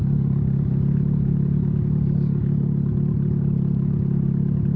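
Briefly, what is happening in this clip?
An engine running, its pitch rising and falling several times as the throttle changes.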